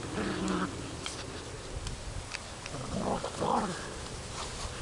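Golden Retriever/Collie/Lab mix puppies play-fighting, giving short whiny growls and yips: one brief sound about half a second in, then a louder cluster about three to four seconds in.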